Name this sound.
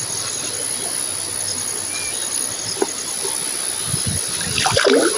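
magnet fishing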